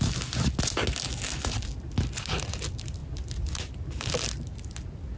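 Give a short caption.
MRE packaging being handled: a clear plastic bag and paper-foil ration packets crinkling and rustling, with tearing, in irregular bursts separated by short pauses.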